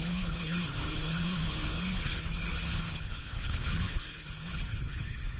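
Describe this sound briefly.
1989 Suzuki RM125's single-cylinder two-stroke engine ridden hard, revving up and dropping back through the gears.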